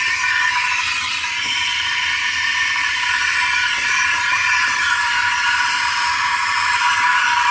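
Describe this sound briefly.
Steam wand of a home espresso machine hissing steadily into milk in a stainless steel pitcher, frothing the milk.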